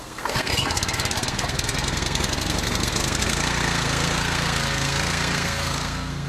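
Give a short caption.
Gas pressure washer's small engine being started: a few short clicks.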